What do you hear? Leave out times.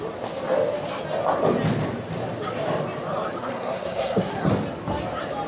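Bowling alley ambience: indistinct background talk in a large hall.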